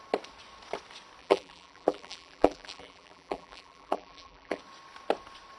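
Footsteps at an even walking pace, just under two steps a second, each a sharp knock, with one slightly longer pause about two and a half seconds in. A faint steady tone sounds beneath them.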